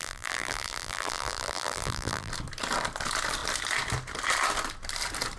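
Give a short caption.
Trading-card pack wrappers crinkling and tearing as hockey card packs are ripped open by hand: a run of irregular crackles and sharp rips.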